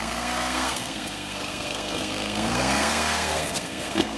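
Small two-stroke moped scooter engine running as it rides off, the revs easing and then climbing again about three seconds in.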